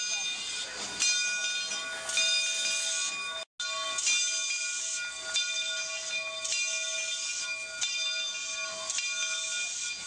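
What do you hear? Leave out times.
Steam locomotive No. 401's bell ringing with a steady swing, each stroke ringing on, over the hiss of escaping steam as the engine moves slowly.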